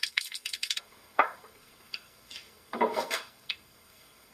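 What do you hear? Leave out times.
Hand screwdriver driving a screw through a water filter's metal mounting bracket into the wall.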